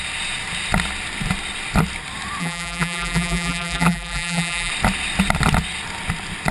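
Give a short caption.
Snowboard riding down a snowy run, heard from a helmet camera.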